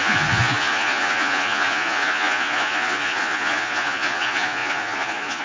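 Audience applauding steadily, the clapping fading gradually toward the end.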